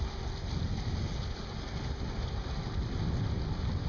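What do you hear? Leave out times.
Wind buffeting the microphone: a steady low rush that rises and falls slightly in strength.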